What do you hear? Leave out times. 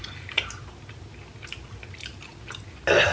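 Close-up chewing of a bite of grilled giant scallop.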